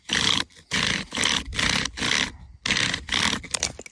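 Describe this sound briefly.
Bow drill being sawn back and forth: the wooden spindle grinding in its divot as it spins.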